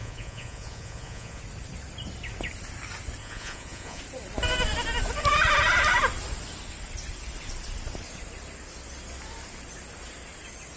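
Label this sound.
goat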